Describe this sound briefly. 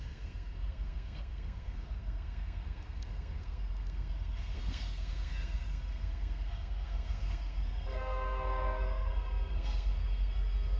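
Freight cars of an ore train rolling past with a steady low rumble, broken several times by short, high-pitched squeals from the wheels.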